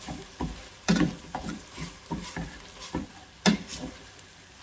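Ground beef, onions and bell peppers being stirred and scraped around a stainless steel pan with a spatula: a run of irregular scraping strokes, two of them louder.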